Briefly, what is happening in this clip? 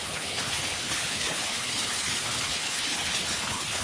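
Waterfall pouring steadily into a rock pool.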